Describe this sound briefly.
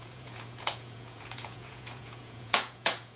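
Scattered sharp plastic clicks and clacks from a Nerf Rival blaster being handled and loaded, about ten in all.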